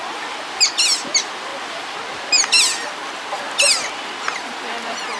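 Otters giving high-pitched squeaking chirps: short calls that slide downward in pitch, coming in quick clusters of two or two and a half, about a half, two and a half and three and a half seconds in.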